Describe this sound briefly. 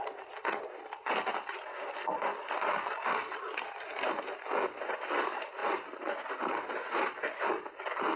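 Crisp crunching of frozen mixed berries and ice being chewed in big mouthfuls.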